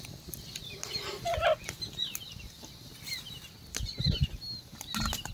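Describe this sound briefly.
Small birds chirping in the background, many short falling calls. Roasted brinjals are lifted from a wood fire with sticks and dropped into a plastic bowl with dull knocks.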